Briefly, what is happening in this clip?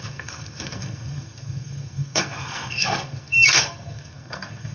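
Wood fire crackling in a metal wood-burning stove, with metal clanks and scrapes as the fire is tended with a poker and the firebox door is handled.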